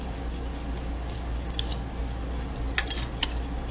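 A few faint clicks and light taps of a plastic lens being worked into a nylon safety-glasses frame by hand, over a steady low hum.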